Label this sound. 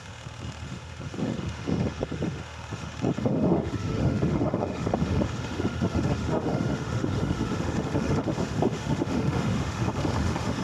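tractor engine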